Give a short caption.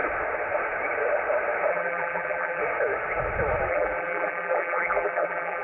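Single-sideband voice received on the 2.4 GHz band from a Yaesu FT-847 transceiver's speaker.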